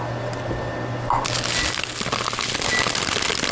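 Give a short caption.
Kitchen tap water running into a sink in two spells.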